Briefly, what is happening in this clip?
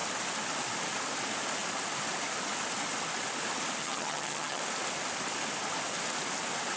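A stream's running water rushing steadily.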